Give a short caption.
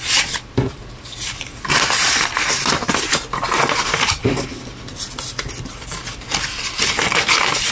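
Paper packaging handled close up: paper stickers slid into a paper envelope and the envelope folded, the paper rustling and crinkling in bursts. Sparser rustles and clicks follow.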